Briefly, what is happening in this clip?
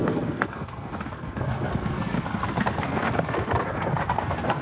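Gunshots in a horseback chase.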